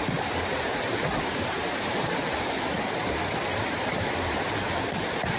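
Steady rushing background noise with a few short knocks of camping gear being handled and packed into a backpack, two near the start and two close together near the end.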